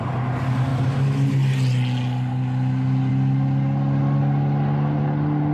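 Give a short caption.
Car engine accelerating hard on the Nürburgring Nordschleife.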